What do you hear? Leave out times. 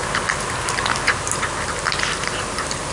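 Kitten chewing and crunching dry food from a glass bowl: many small, irregular crunches and clicks.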